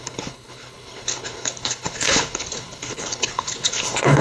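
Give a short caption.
Rustling and crinkling of a small cardboard eyeglasses box and its packing being handled and opened, in short scattered bursts.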